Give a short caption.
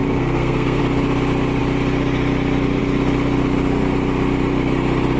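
Frontier OS23 portable bandsaw mill running steadily, its small petrol engine turning the band blade as the blade cuts through a log under the operator's push.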